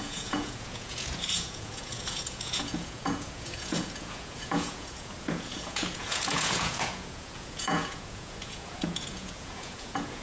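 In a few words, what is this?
cat food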